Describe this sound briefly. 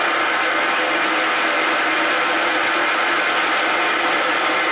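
Deckel FP1 milling machine running under power, its cutter milling across the edge of a metal plate as the table feeds it along: a steady machining noise with several steady tones.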